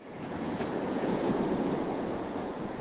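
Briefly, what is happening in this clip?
Sea water washing and sloshing in a steady rush.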